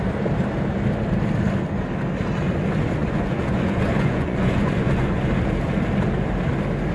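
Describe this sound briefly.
Car driving: steady engine and road noise.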